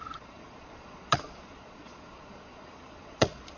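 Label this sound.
mallet and chisel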